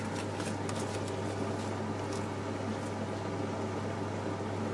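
Hot-air fryer running with a steady droning hum, with a few light scrapes of a wooden spoon stirring a cream sauce in the pan.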